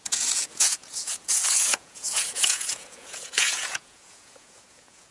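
Close, dry rustling and brushing in a quick run of bursts for about four seconds, then it stops: branches, grass and clothing brushing as someone pushes along a bushy riverbank.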